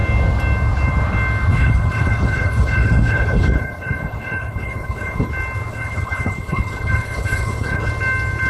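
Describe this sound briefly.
Freight train of autorack cars rolling past.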